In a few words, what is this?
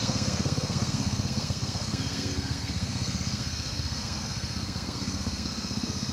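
engine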